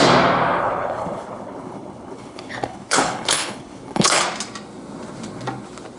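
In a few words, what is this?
rifle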